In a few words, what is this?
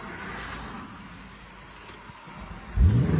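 car engine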